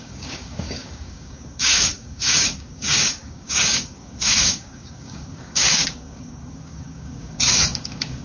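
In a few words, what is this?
spray paint can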